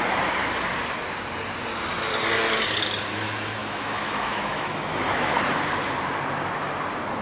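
Street traffic: motor vehicles running past, a low engine hum with tyre and road noise that swells about two seconds in and again about five seconds in.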